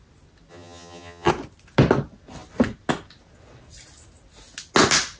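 Spice shakers being handled: scattered sharp clicks and taps from their plastic flip caps and from the bottles being set down on a wooden table, with the loudest pair of clicks near the end.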